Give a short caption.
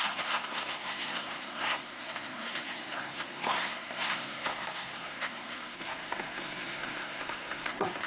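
Craft knife cutting leather on a cutting mat.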